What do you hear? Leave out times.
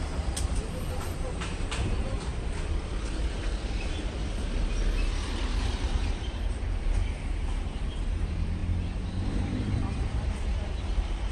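City street traffic: vehicle engines running and passing close by, with a deep, steady rumble.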